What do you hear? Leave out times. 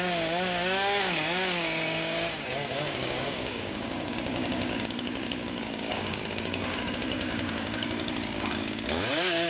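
Two-stroke Stihl chainsaw running close by, revved up and down again and again, at times held at high revs while cutting through conifer logs.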